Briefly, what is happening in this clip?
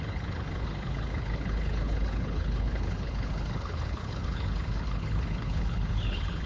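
Steady low rumble of road traffic and vehicle engines, with no single distinct event standing out.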